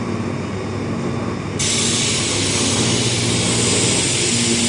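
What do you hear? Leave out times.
Rubber kneader running with a steady low drone and a pulsing hum.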